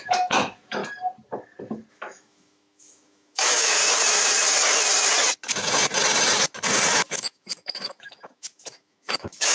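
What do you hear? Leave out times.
Metal clinks and knocks as cast aluminium vise jaws are handled and set in a bench vise.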